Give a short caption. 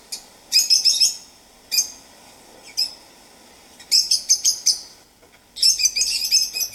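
Panasonic 1000 W mixer grinder motor running under load, blending crushed peanuts, cocoa and a little water into a thick paste.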